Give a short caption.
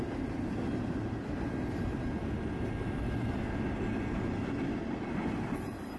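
Freight train of double-stack intermodal container well cars rolling past, its wheels running steadily over the rails.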